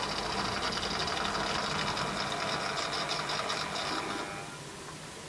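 Modified Minitrix Warship model diesel locomotive, fitted with a replacement 5-pole motor, running along the track with a busy whir and light clicking, then cutting out about three-quarters of the way through as the train stops.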